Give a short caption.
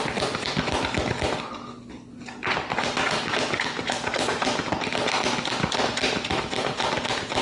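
A tarot deck being shuffled by hand: a dense run of rapid card clicks and slaps.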